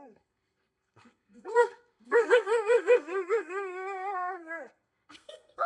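Husky 'talking': a short call, then a long wavering howl-like whine whose pitch wobbles several times a second before levelling off and falling away, and a brief call near the end. The dog is vocalizing to demand food.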